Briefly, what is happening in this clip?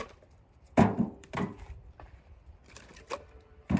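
Firewood logs knocking against each other as they are handled and stacked.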